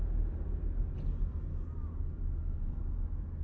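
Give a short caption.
Steady low vehicle rumble heard from inside a car.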